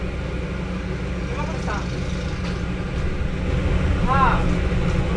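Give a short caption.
On-board noise of a Volvo B5LH hybrid double-decker bus on the move.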